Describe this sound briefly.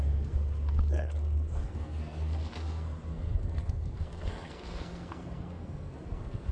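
Wind buffeting the microphone in an uneven low rumble, with the soft whir of a spinning reel being cranked.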